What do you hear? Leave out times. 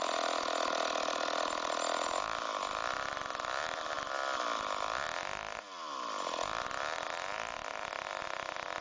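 A restored Mono 48 chainsaw's two-stroke engine running.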